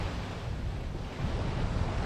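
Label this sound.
ocean waves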